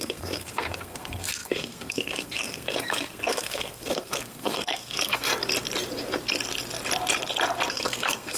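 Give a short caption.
Close-miked eating of a pepperoni cheese pizza: bites into the slice and continuous chewing, full of small clicks and crackles.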